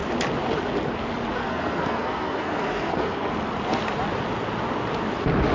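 Steady rushing noise of wind on the microphone of a camera riding on a moving bicycle, with a short click about half a second in. The rushing jumps suddenly louder just before the end.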